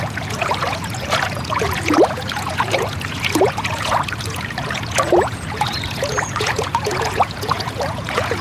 vianden, our, water sound
A little further away from the dam, the Our water movements become more soft again and at this more narrow point starts to gurgle nicely.
Vianden, Our, Wassergeräusch
Etwas weiter weg vom Staudamm wird die Bewegung des Our-Wassers wieder sanfter und an diesem engen Punkt beginnt es schön zu gurgeln.
Vianden, Our, bruit d'eau
Un peu plus bas que le barrage, les mouvements de l’Our redeviennent calmes et l’eau recommence à glouglouter agréablement sur ce rétrécissement.
Vianden, Luxembourg, 18 September 2011